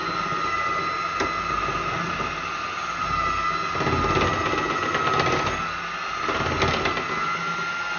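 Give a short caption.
Electric hand mixer running steadily with a constant whine while beating wet batter.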